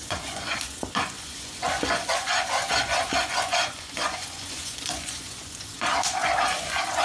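A wooden spoon stirring coconut-milk curry in an aluminium pot, with scattered knocks of the spoon against the pot and two longer stretches of stirring about two and six seconds in; a dull thump near the end. The gravy is kept moving so the coconut milk does not split.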